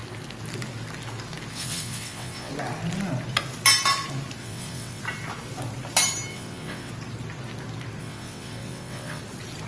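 Battered fish deep-frying in hot oil in a wok, a steady sizzle, while a steel ladle and skimmer stir and lift the pieces. Sharp metal clinks of the utensils against the pan ring out, the loudest about three and a half seconds in and another about six seconds in.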